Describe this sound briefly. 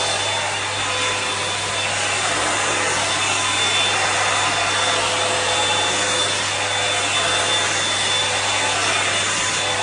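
Toni & Guy hot-air volumiser brush running steadily as it is worked through long hair: a continuous rush of blown air with a steady motor whine.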